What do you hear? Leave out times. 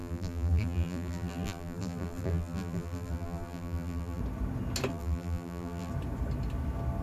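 Small clicks and taps of a camcorder and metal bracket parts being handled and fitted onto a geared pan-and-tilt head, over a low steady hum.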